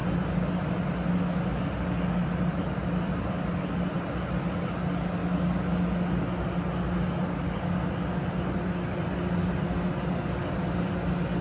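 JR 415 series electric train giving off a steady electrical hum from its onboard equipment, with no change in pitch or level.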